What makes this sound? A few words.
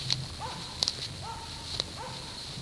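dog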